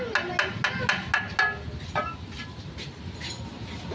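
A quick series of sharp metal taps, about four a second, then a few scattered weaker knocks about halfway through, as the clutch-side cover of a Piaggio engine is worked loose.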